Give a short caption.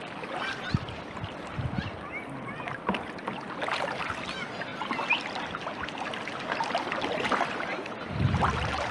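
Double-bladed kayak paddle strokes in slow river water: repeated splashes and drips as the blades dip and lift, with water washing along the hull.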